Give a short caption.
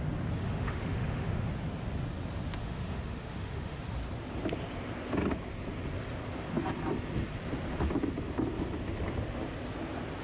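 Kayak gear being handled: scattered knocks, clatter and rustling from items moved around inside a plastic kayak. Under it runs a steady rushing noise.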